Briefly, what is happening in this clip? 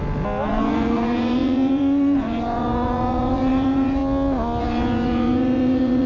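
Yamaha MT-09's three-cylinder engine accelerating hard through the gears.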